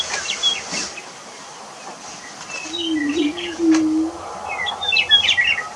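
Male prairie-chicken booming: one low moaning call of about a second and a half near the middle, with the end of another right at the start. Scattered short high chirping notes sound around them.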